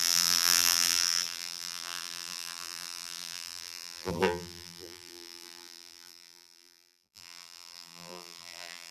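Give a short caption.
Whole chicken sizzling in hot oil in a frying pan, a steady high hiss. After a cut come quieter kitchen handling sounds.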